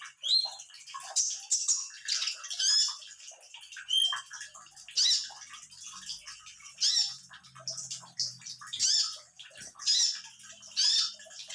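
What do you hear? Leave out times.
Kolibri ninja (Van Hasselt's sunbird) singing hard in the 'nembak' style: a fast, almost unbroken run of high, sharp chirps and short trills, with only brief pauses.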